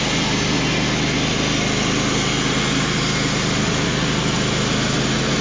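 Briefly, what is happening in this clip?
Wood-Mizer LT35 band sawmill running steadily under load, its engine humming evenly while the band blade saws lengthwise through a fir log.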